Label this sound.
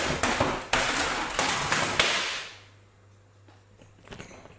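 picture frame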